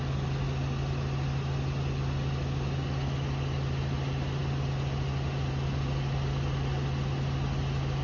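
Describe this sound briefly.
Helicopter engine and rotor in steady flight, heard from aboard: a loud, even drone with a strong low hum that holds steady throughout.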